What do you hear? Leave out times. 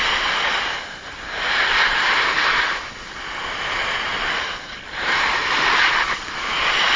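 Snowboard sliding on snow in a series of turns.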